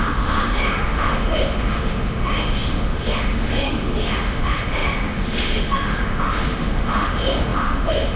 大同醫院, Kaohsiung City - In the hospital lobby
In the hospital lobby